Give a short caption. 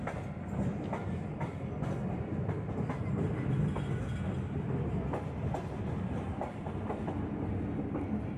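Passenger coaches of a moving train running over the rails with a steady rumble, the wheels clicking over rail joints at irregular intervals.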